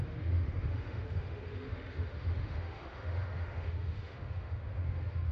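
An airliner's engines heard as a steady rush over a deep rumble as the plane passes, the rush swelling a little about three and a half seconds in.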